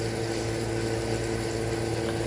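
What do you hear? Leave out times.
A steady machine hum with several constant tones over a light hiss, unchanging throughout.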